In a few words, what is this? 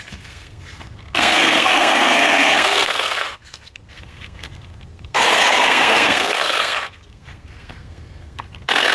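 chainsaw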